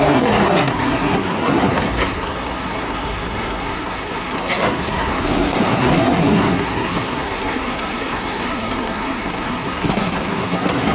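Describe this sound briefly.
Scania plow trucks' diesel engines running as the trucks drive through snowy streets.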